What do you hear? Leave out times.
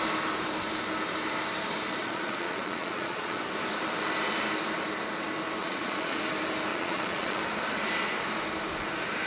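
Jet engines of a Boeing 787 Dreamliner running steadily as it rolls down the runway after landing, its spoilers raised.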